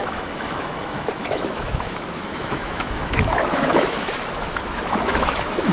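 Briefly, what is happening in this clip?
Sea water sloshing and lapping against a small boat: an irregular splashing wash with no engine running.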